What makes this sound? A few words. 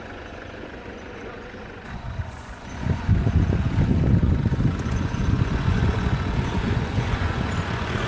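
SUV engine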